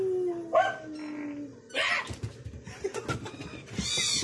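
A dog barking a few times and whining as it plays, with a long falling whine early on.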